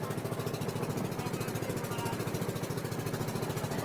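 Inboard engine of an outrigger bangka boat under way, running steadily with a rapid, even chugging, over a hiss of water and wind.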